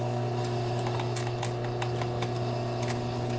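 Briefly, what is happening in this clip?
Mid-1950s Singer 211 industrial sewing machine, with a steady hum throughout.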